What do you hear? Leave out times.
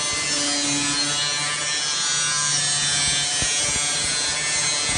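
A grinder with a cut-off disc is cutting through the metal wall of an imploded vacuum chamber, a loud, steady high hiss over a motor hum.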